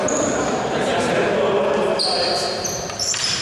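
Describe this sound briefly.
Basketball game in a large reverberant hall: sneakers squeaking in short, high chirps on the hardwood court, a ball bouncing, and players' voices echoing.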